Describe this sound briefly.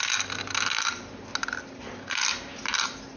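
Hard plastic clicking and clattering from a homemade Lego gumball machine being worked by hand, with gumballs knocking against the Lego bricks, in scattered bursts of quick clicks and rattles throughout. A faint steady hum lies underneath.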